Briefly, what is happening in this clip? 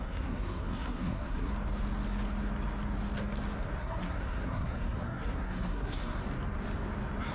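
Steady low engine hum idling without change, with a few faint clicks and knocks over it.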